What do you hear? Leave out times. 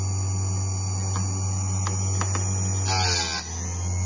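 Electric bench-top chainsaw chain grinder running with a steady motor hum.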